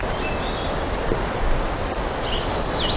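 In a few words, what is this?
bathing bird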